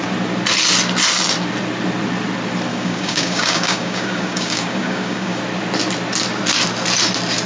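Plastic Lego bricks clattering and clicking against each other and the wooden floor as a hand sorts through them: two louder clatters about half a second in, then a series of short sharp clicks.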